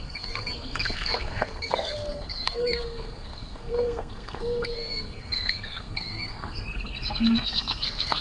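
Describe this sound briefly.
A chorus of several birds singing and calling: quick high chirps, slurred notes and trills over a series of short, repeated low calls.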